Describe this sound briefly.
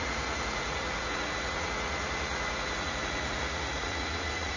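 A Makita DHR202 18V cordless rotary hammer and a corded 220V rotary hammer hammer-drilling together into a concrete block, the cordless one with a 12 mm bit and the corded one with a 10 mm bit. A quieter motor hum comes first.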